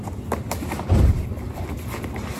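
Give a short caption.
Zipper on a fabric backpack being pulled in several short strokes, with rustling and a dull knock as things are packed into it.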